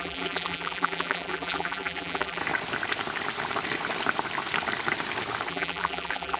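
Fish stew in a large iron wok boiling steadily, with many small bubbles popping in a constant crackle.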